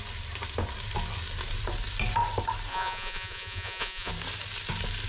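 Wooden spoon stirring and knocking against a stainless steel pot, with irregular clacks, as chopped onion, garlic, ginger and green onion sauté and sizzle in oil.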